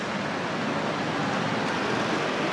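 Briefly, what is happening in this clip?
Go-kart engines running loudly and steadily as karts drive past on the track.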